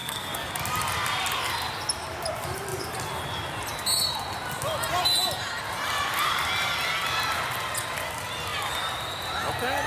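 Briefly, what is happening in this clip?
Indoor volleyball play: the ball struck now and then with sharp smacks, and sneakers squeaking on the court, over the steady chatter and shouts of spectators filling a large hall.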